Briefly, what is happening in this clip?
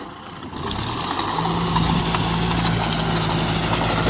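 Kubota M6040SU tractor's diesel engine running under load while it works a rotary tiller and blade through wet rice-paddy mud.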